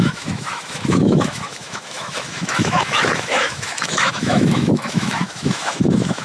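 Two dogs, a young Alapaha blue blood bulldog and a blue Staffordshire bull terrier, play-fighting with short bursts of growling and scuffling. The loudest bursts come about a second in and near the end.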